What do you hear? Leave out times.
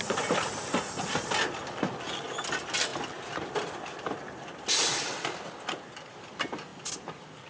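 Small steam tank locomotive running light over the tracks.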